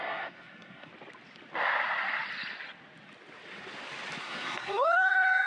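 Rushing wind and water noise from a fast ride down a mat-racing water slide, buffeting the microphone and building as the rider picks up speed. About four and a half seconds in, a long, high-pitched scream starts and is held.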